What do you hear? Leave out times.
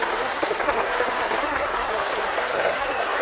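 Creek water flowing in an even, unbroken rush.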